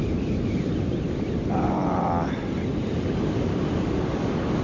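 Wind buffeting the microphone over surf breaking on the beach, a loud steady rumble. A short buzz sounds about one and a half seconds in.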